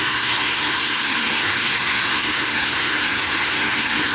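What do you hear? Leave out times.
Electric countertop blender with a glass jug running steadily at speed, blending a liquid mix of dates and banana.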